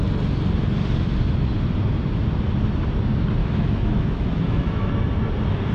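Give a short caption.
Steady low rumble of city road traffic from a line of slow-moving cars.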